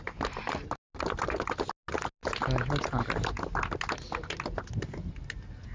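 Scattered clapping from a small crowd as a prize is announced, a dense patter of claps for about three and a half seconds that then thins out to a few claps.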